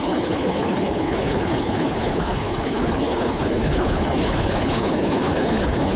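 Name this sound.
river rapids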